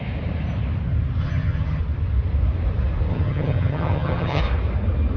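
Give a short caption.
Airbus A330-300 airliner with Rolls-Royce Trent 700 engines taking off.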